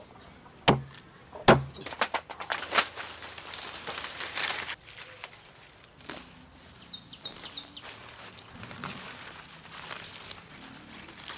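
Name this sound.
rustling leaves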